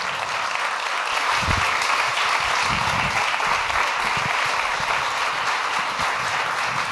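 Audience applauding steadily, a dense even clapping at the end of a talk.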